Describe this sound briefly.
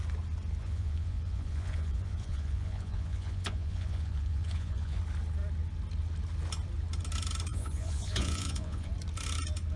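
Boat engine idling low and steady as the deck boat is driven slowly onto its trailer.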